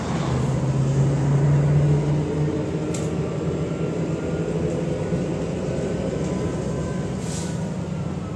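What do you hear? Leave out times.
Interior of a MAZ-105 articulated city bus on the move: engine and drivetrain running under road and tyre noise, with whining tones that rise and fall as the bus speeds up and slows.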